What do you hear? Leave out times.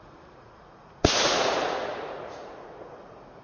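Panda D-Böller firecracker: a short hiss as the lit fuse burns.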